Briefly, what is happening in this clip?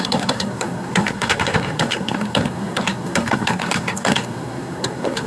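Keystrokes on a computer keyboard: irregular runs of sharp clicks, typed in quick bursts with short pauses. A faint steady hum sits underneath.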